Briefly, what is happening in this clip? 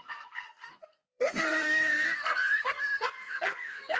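High-pitched laughter.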